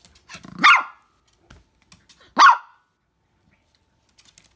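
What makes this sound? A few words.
dog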